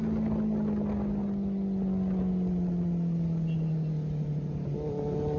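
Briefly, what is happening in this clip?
Benelli TNT 600i inline-four with an aftermarket IXIL exhaust.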